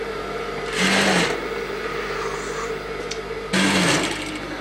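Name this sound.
sewing machine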